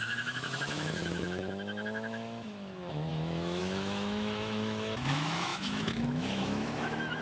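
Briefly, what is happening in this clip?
Several street cars launching and accelerating hard.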